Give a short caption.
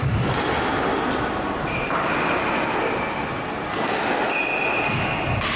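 Squash rally.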